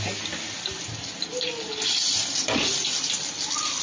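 Bondas deep-frying in hot oil in an iron kadai: a steady sizzle, with a knock right at the start and a louder surge of hissing about two seconds in as more batter goes into the oil.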